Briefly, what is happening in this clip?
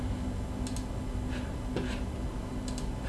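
Computer mouse clicking several times, faint and irregular, over a steady low hum.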